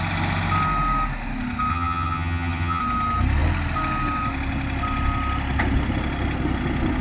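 Reversing alarm of a truck-mounted forklift laden with wood beams: single-tone beeps about once a second, six of them, stopping a little past halfway, over the forklift's engine running.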